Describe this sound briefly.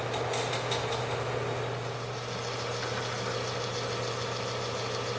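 Small horizontal metal-cutting bandsaw running, its blade cutting slowly through a thick block of 7075 aluminum: a steady motor hum under the noise of the cut.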